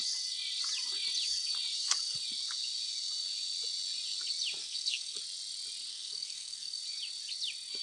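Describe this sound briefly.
Insects calling in tropical scrub.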